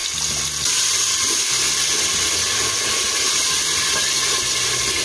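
Steady hissing sizzle of onion and tomato frying in an aluminium pressure cooker as tomato sauce is poured in and stirred with a wooden spatula.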